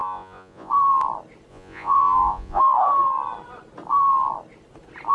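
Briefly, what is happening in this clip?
Zebra dove (perkutut) cooing.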